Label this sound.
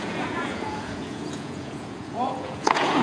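tennis ball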